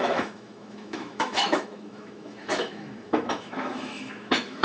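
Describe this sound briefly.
Dishes and cutlery clinking and clattering in short, irregular clusters as a dishwasher is unloaded.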